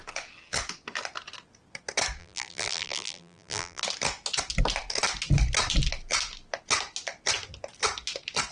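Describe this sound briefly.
The freshly re-sharpened blade of a vintage Klein electrician's pocket knife whittling a wooden block.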